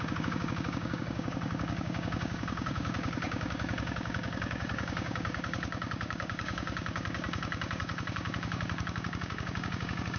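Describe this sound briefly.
Single-cylinder diesel engine of a Quick Impala two-wheel hand tractor running steadily under load, with a fast, even beat of firing strokes, as the tractor's cage wheels churn through a flooded rice paddy.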